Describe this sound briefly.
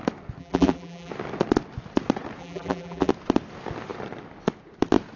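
Aerial fireworks display: a string of sharp bangs, each trailing off in a short echo.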